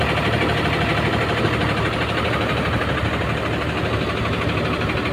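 Heavy diesel truck engine idling steadily, an even rumble that does not change.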